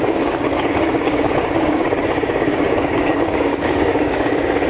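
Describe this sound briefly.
Helicopter cabin noise heard from inside: a loud, steady drone of turbine engines and rotor, with a rapid, even chop running through it.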